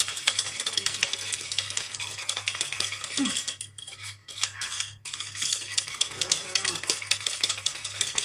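Wire balloon whisk beating cupcake batter by hand in a stainless steel saucepan: a fast, continuous clatter of the wires scraping and tapping against the metal pan, with a couple of short breaks about halfway through.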